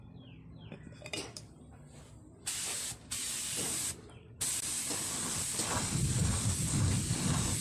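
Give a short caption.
Paint sprayer hissing as the first coat of paint goes onto sewing machine parts: two short spurts.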